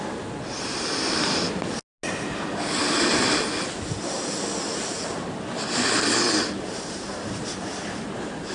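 A person breathing, four breaths about three seconds apart. The sound cuts out completely for a moment about two seconds in.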